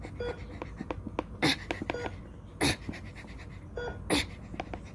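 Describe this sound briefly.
Handling noise.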